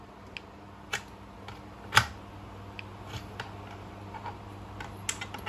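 Scattered light clicks and knocks from handling a cordless tool battery pack and multimeter test probes while taking a voltage reading, with the sharpest knock about two seconds in and a quick run of clicks near the end. A faint steady low hum lies underneath.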